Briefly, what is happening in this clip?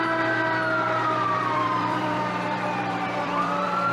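Several fire engine and police sirens sounding at once as the vehicles pass, overlapping wails and fast yelps.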